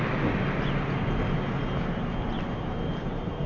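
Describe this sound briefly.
A vehicle passing.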